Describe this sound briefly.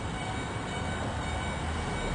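Manyo Line tram approaching slowly.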